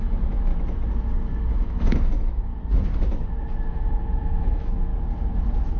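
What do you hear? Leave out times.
Optare MetroDecker EV electric double-decker bus driving, heard from on board: a steady low rumble of road and tyre noise with a faint steady hum.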